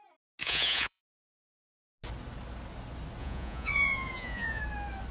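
A short, loud burst of hissing noise about half a second in. Then, over a steady low hum, a cat's long, high meow falling in pitch, the call of a cat kept from going out onto the patio.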